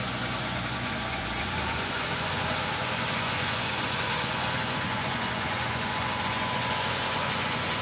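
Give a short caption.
Outrigger boat's engine running steadily under way.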